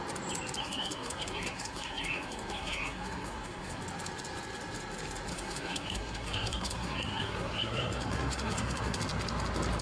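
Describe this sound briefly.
A small bird chirping in three short runs of quick, rising notes, over a steady background hiss.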